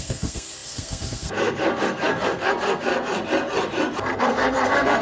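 A hand file scraping back and forth over the edge of a wooden ukulele neck in quick, repeated rough strokes, shaping it by hand. The strokes start about one and a half seconds in.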